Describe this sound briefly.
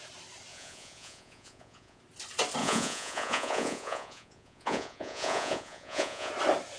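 Cat litter being scooped and sifted in a litter box: irregular bursts of gritty scraping and rattling, mixed with sharp clicks of the plastic scoop knocking against the box.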